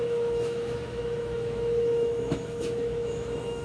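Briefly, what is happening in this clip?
A steady hum at one unchanging pitch.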